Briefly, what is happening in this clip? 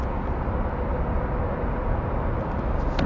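The small motor of a motorized pool float runs steadily with a low hum and a few sharp clicks.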